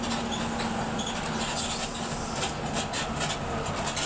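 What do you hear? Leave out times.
Cabin noise inside a Hino RK diesel bus cruising on the highway: a steady engine and road rumble with frequent clicks and rattles throughout.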